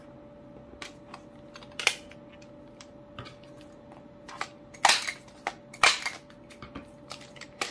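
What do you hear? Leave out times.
Repeated sharp clicks and snaps of a CARL six-hole diary punch as sheets are seated in its magnetic guide and punched. The strokes come irregularly, with quieter paper handling between them.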